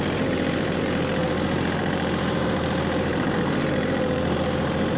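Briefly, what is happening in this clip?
A vehicle's engine running steadily at an even pitch.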